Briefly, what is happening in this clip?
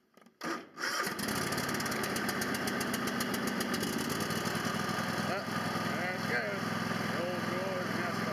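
A riding lawn tractor's gasoline engine on a cold start in freezing weather: a brief crank on the key.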